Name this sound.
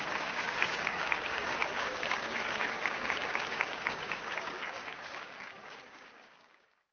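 crowd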